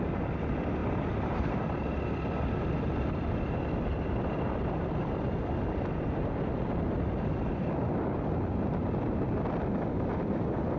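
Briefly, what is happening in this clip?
Steady wind buffeting the microphone over the running noise of a moving vehicle on the road, with a faint steady whine.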